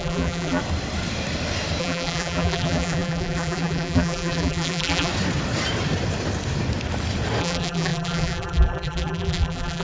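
Double-stack intermodal freight train rolling past: a steady rumble of steel wheels on rail, with occasional clanks and clatter from the well cars.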